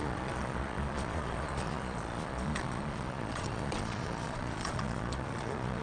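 Hands working seedling root plugs down into potting soil in a pot: a few faint sharp clicks and crackles over a steady low background hum.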